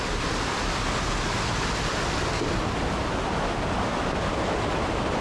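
Steady rushing of flowing water: an even hiss with no distinct events.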